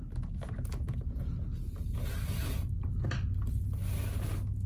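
Leather lace being pulled through the leather web loops of a baseball glove: a dry rubbing, zip-like sliding in a few long strokes, with a light click a little past three seconds in.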